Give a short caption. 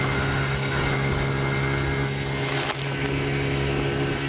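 Suzuki outboard motor running at a steady cruising speed, a constant hum under the rush of water and wind as the boat moves.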